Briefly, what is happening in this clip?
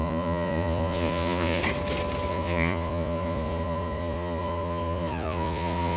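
A steady mechanical whine from the hay-bed truck as it unrolls a round bale. It holds one pitch.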